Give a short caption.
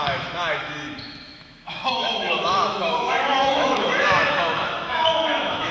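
A basketball bouncing and being dribbled on a hardwood gym floor, with irregular sharp thumps, and people talking over it at times.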